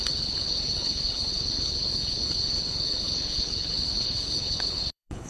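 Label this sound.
insects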